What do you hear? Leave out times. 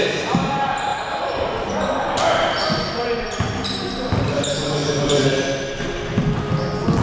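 Basketball bouncing on a hardwood gym floor during play, with players' voices calling out, echoing around a large gym.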